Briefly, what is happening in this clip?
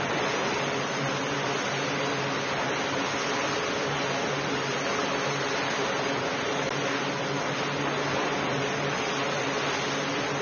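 C-2A Greyhound's twin Allison T56 turboprop engines running with the propellers turning: a loud, steady drone with a low propeller hum and a high turbine whine.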